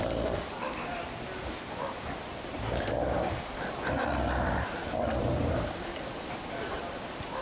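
Wolves growling in several short bouts as they tussle.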